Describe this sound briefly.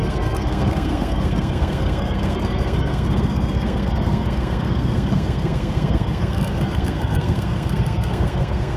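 Harley-Davidson Road King's V-twin engine running at road speed with wind and road noise.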